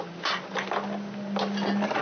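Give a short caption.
Scattered light clicks and clacks of electrical plugs, cords and a plastic foot-controller being handled and connected.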